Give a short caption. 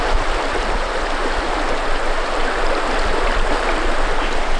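Clear, shallow mountain river running over cobbles and around rocks: a steady, even rush of water.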